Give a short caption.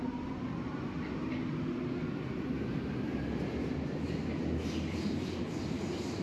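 Berlin U-Bahn train departing.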